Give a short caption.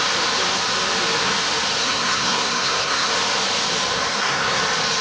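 Standing steam locomotive letting off steam: a loud, steady hiss.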